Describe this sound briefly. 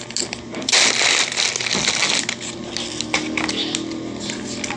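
Plastic grocery packaging being handled: crinkling and rustling of plastic wrappers and bags.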